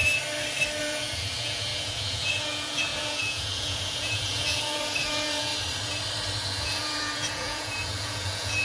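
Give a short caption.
CNC router spindle running and a small end mill carving relief into a wooden door panel.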